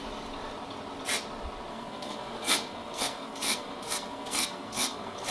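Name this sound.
spray can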